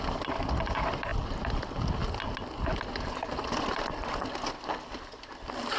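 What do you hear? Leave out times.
Mountain bike rolling down a dirt singletrack.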